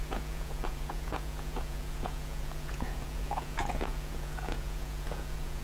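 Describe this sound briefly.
Close-miked biting and chewing of a chocolate-coated ice cream bar and frozen sweets: a run of small, sharp crunching clicks as the frozen coating breaks.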